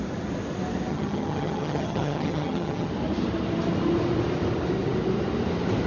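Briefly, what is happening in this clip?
Kintetsu 7000-series metro train pulling away from the platform.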